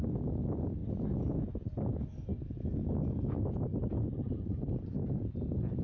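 Footsteps on wooden deck boards and camera handling knocks, uneven and irregular, over a steady low rumble on the microphone.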